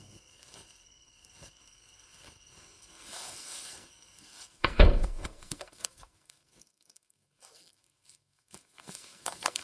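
Crickets chirping steadily until about halfway through, then a single heavy low thump. Near the end there is a run of light knocks and clicks.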